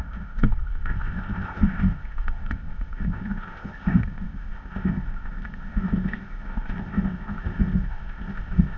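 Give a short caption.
Wind buffeting the microphone and water rushing and slapping against the hull of a small Sabot sailing dinghy under way in a 10–15 knot breeze. The noise rises and falls with the gusts, with frequent short slaps of chop on the hull.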